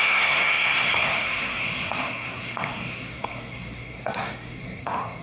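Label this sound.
footsteps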